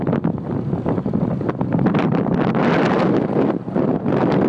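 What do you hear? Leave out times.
Heavy wind buffeting the microphone on a moving motorbike, with the bike's engine running underneath.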